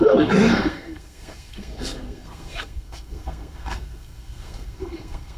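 A man's voice through a microphone ending about a second in, then a quiet room with faint rustles and small clicks of paper being handled, and a few brief, faint murmurs.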